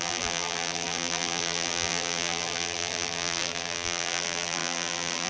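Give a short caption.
Rotary spray-and-vacuum hard-surface cleaning tool and its extraction machine running: a loud, steady hiss and whine as the spinning head is worked over Victorian encaustic tiles, stripping residue of an impregnating sealer.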